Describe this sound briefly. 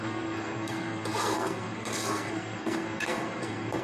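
Metal slotted spoon stirring an onion-and-spice masala frying in oil in an aluminium pot: a sizzle under the scraping, with repeated sharp clinks where the spoon strikes the pot. The dry spices are being fried into the masala until the oil separates.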